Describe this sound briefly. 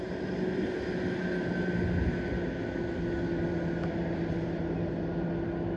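Steady distant engine drone with a constant low hum over outdoor noise.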